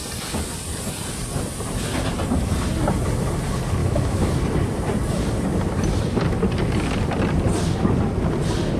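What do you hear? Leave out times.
Steam hissing steadily from an LB&SCR A1X Terrier tank engine, No. W11, as it moves slowly along the platform.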